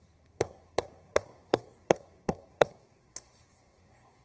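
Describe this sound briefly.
Rubber mallet tapping a concrete paver to seat it into its sand bed.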